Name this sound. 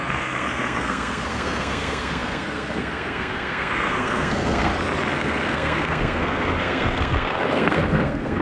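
e-bike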